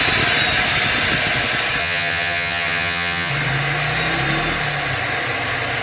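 Handheld electric liquid mixer's motor running steadily with a whirring hiss, its long shaft and loop paddle spinning unloaded in open air. It gets a little quieter about one to two seconds in.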